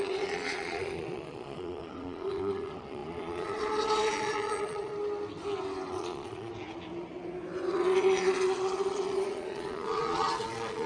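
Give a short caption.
Race car engines lapping a short oval during practice.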